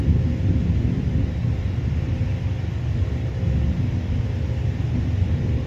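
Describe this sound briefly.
Steady low rumble of a twin-engine jet airliner's engines at taxi power as it rolls toward the listener, with a faint steady whine above the rumble.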